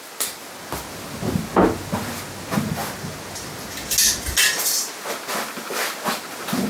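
A few soft knocks and rustles of handling, then two sharp clicks about four and four and a half seconds in: the ceiling fan light kit's pull-chain switch being pulled to turn the light off.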